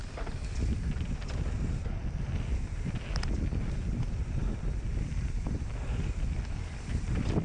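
Wind buffeting a helmet camera's microphone as a mountain bike runs down a dirt downhill trail, with tyres rolling over dirt and loose stones and scattered clicks and rattles from the bike.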